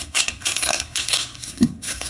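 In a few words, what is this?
packaging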